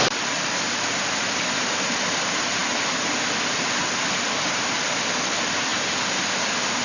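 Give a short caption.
Rushing water, a steady rush that shifts abruptly in tone and loudness several times.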